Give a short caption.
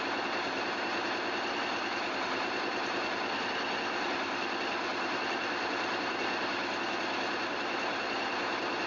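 Honda X-ADV motorcycle engine idling, a steady, even running noise that does not change.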